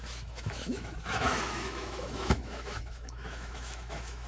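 Hands opening a corrugated cardboard box: the flaps rubbing and scraping, louder for about a second starting around a second in, with a single sharp knock just after, then quieter handling among foam packing peanuts.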